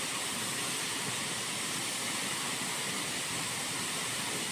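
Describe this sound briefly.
Pot of noodle soup at a rolling boil on a portable gas stove: a steady hiss of bubbling broth and steam.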